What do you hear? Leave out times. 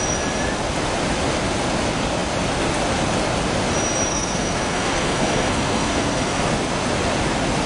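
Steady roar of a large waterfall mixed with the running noise of a passenger train crossing the bridge in front of it, with a few faint, brief high-pitched squeals.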